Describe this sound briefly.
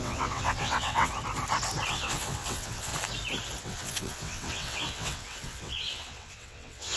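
A dog panting close by, in stretches, with short high chirps scattered throughout.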